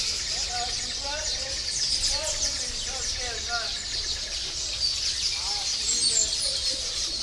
Maweni Farm, Soni, nr Lushoto, Tanzania - by the lake, with singer